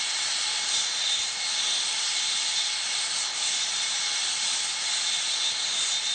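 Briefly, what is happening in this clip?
Brazing torch flame hissing steadily while held on a copper tube past cherry red, overheating the copper until the tube end melts.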